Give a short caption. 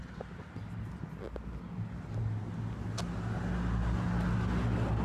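A car approaching along the street.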